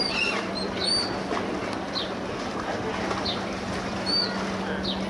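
Small birds chirping: short high chirps, some arched and some falling, about one a second, over a steady low hum.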